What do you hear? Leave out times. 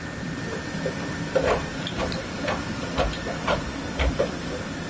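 Electric Atlas humanoid robot moving over a hard floor.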